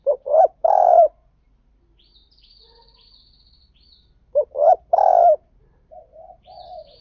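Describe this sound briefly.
Spotted doves cooing.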